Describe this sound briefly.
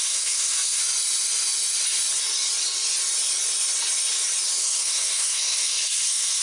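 Steady hiss.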